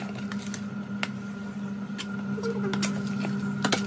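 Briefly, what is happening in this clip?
Metal spoon clicking and scraping against a plastic food container while stirring spice-coated raw chicken cubes, with soft squishing of the meat.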